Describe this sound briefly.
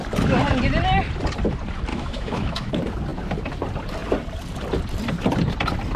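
Water splashing and sloshing around people wading in a duck trap and dip-netting diving ducks, with wind buffeting the microphone and scattered knocks and clatter.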